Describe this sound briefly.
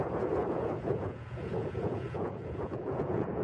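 1997 John Deere 310E backhoe loader's four-cylinder diesel engine running steadily.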